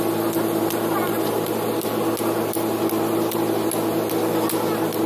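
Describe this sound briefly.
Steady low mechanical hum with scattered short, sharp ticks over it.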